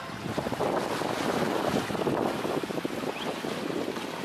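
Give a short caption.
Wind buffeting the microphone over small waves washing and splashing against shoreline rocks.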